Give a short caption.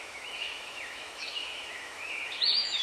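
Songbirds singing.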